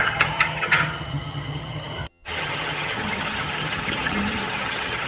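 A few light metal clinks against a cooking pot in the first second. Then, after a brief break, a steady hiss of a pot of peas, potatoes and masala cooking in ghee, bubbling and sizzling.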